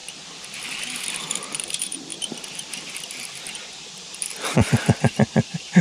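Baitcasting reel being cranked faintly as a small hooked fish is reeled in, with insects in the background. About five seconds in, a quick string of about eight short low pulses, then one more about a second later.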